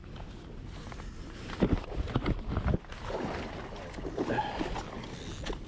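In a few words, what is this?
boat engine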